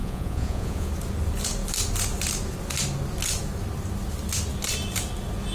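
Plastic stickerless 3x3 Rubik's cube being turned by hand: its layers click as they turn, in a quick run of sharp clicks from about one and a half seconds in, then a few more near the end.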